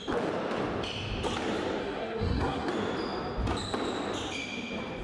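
Squash rally: the rubber ball smacking off racquets and walls about once a second, with court shoes squeaking in short high chirps on the wooden floor.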